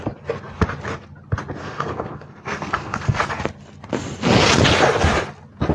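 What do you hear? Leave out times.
Large cardboard box of an A2 drawing board being handled: scattered taps and knocks on the cardboard.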